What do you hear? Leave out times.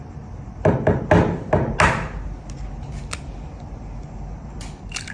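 An egg tapped against the rim of a glass bowl with five sharp knocks.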